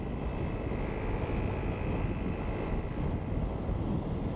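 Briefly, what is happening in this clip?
Steady rush of wind over the microphone on a moving moped, with the moped's engine running evenly underneath.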